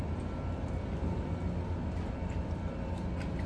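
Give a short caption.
Steady low drone of a ship's machinery, with a few faint steady whining tones above it and scattered faint ticks.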